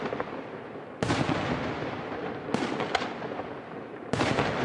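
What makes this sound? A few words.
fireworks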